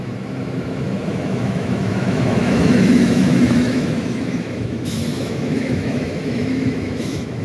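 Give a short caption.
Electric push-pull regional train pulling into a station.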